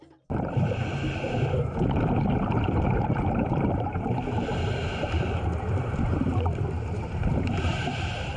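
Scuba diver breathing underwater through a regulator: a loud bubbling rumble that starts abruptly, with an inhaled hiss swelling about every three seconds.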